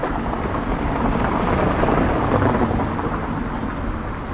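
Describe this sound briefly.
A car driving past on a cobblestone street.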